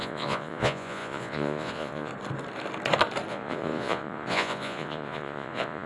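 Plastic packaging of a CD-RW pack being handled and pried open: irregular crinkling with sharp snaps and cracks every second or so.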